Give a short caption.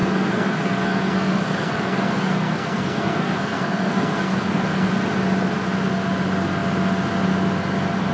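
Ferry boat's engine running steadily while under way, a constant droning hum.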